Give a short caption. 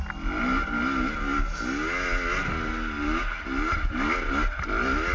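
GasGas 250 dirt bike engine chugging under load up a steep dirt climb, its revs rising and falling over and over as the throttle is worked, with occasional knocks from the bike over rough ground.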